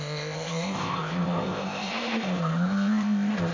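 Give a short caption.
Rally2 cars, a Citroën C3 and a Hyundai i20, driven flat out past at close range. Their turbocharged four-cylinder engines rev up through the gears, the pitch climbing and dropping back at each upshift, with tyre noise on the cobbles.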